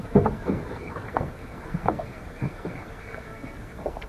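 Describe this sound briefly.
Small waves lapping and slapping against a metal boat hull: an irregular run of light knocks and splashes.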